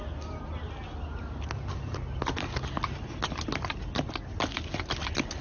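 A wombat chewing a biscuit: crisp, irregular crunches that start about one and a half seconds in and come thick and fast.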